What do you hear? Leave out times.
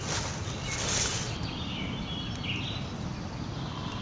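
Dry leaves and grass kindling catching fire in a mud stove.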